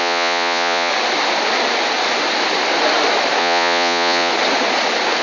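Steady, even rushing background noise of a large hall, with no distinct event standing out.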